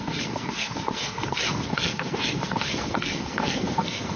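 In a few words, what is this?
pressure sprayer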